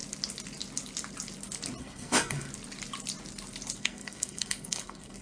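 Carbonated popping candy sprinkled on fried chicken, popping in many small scattered clicks like fat spattering in a pan, with one louder crack about two seconds in.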